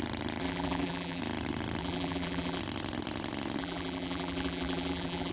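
Microcosm R28 4.3 cc 45-degree V-twin model gasoline engine running steadily, with a rapid, even firing.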